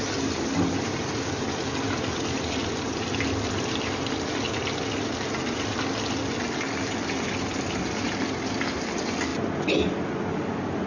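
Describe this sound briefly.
Hot oil sizzling steadily as breaded minced-chicken balls deep-fry in a pan.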